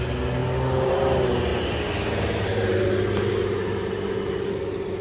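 A motor vehicle engine running, a steady low hum whose pitch drifts slightly and swells a little midway.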